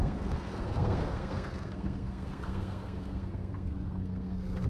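Wind buffeting the microphone at the water's edge, gusting up and down, with a steady low hum underneath and light water noise.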